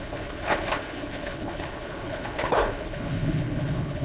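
Tomato, onion and corn sauce sizzling in a frying pan while a silicone spatula stirs it, with a few light scrapes and one sharp knock a little past halfway.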